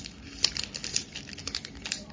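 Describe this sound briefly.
Chocolate bar wrapper, a paper sleeve with a foil inner wrap, crinkling and crackling in short irregular bursts as it is handled and peeled open.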